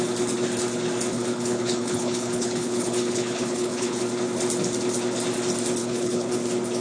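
Motorized treadmill running with a steady hum, while a Jack Russell terrier walks on the moving belt, its paws tapping lightly in a quick, uneven rhythm.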